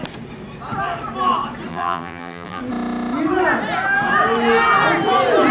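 Several people at the sideline of a football match calling out and talking over one another, getting louder through the second half. A single sharp knock comes just after the start, and a short buzzing tone about two and a half seconds in.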